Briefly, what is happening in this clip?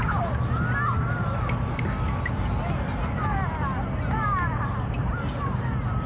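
Outdoor ambience: distant, indistinct voices and scattered high bird calls over a steady low hum.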